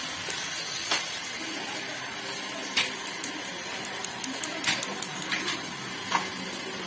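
Scattered sharp clicks from a Modena built-in gas hob's control knob and igniter as the knob is pushed and turned. The right-hand burner does not light.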